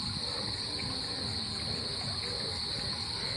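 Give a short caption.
Steady night chorus of crickets and other insects, a continuous high-pitched trilling, with rustling and footsteps through vegetation close by.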